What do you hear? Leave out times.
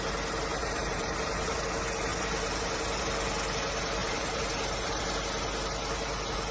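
Scania truck engine idling steadily, a low even rumble with a steady hum over it.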